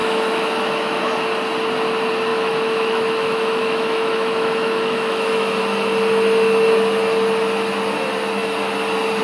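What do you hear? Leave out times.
Vacuum cleaner running steadily, its motor hum holding one even pitch throughout.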